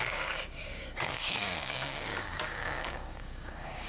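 A breathy sigh about a second in, its voice dropping in pitch, with a few light clicks of a plastic toy figure being handled on a plastic playset.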